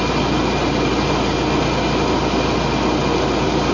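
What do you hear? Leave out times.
Tow-behind wood chipper running steadily at working speed.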